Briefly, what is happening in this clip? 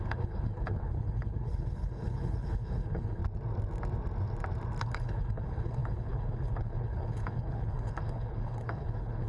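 Wind buffeting an action camera's microphone on a moving road bike, a steady low rumble mixed with tyre noise on tarmac, with scattered small clicks and rattles throughout.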